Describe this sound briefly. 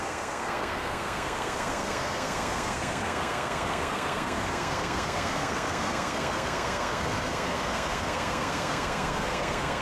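Steady rushing of water pouring down a wide stepped concrete dam spillway, an even wash of noise with no breaks.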